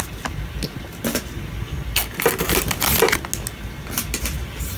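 Pokémon trading cards being handled and sorted by hand: scattered light clicks and rustles, with one sharper click about four and a half seconds in.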